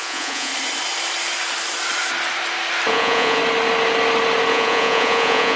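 Electric hand dryer blowing: a loud, steady rush of air with a hum that steps higher about two and a half seconds in, then dies down near the end.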